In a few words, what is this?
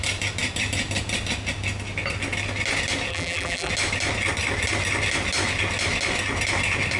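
fork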